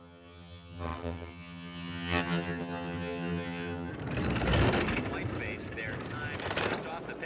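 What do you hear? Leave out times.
A four-man bobsleigh running down an ice track.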